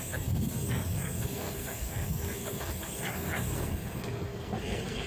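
Gravity-feed airbrush hissing steadily as it sprays white paint, the hiss stopping about four seconds in.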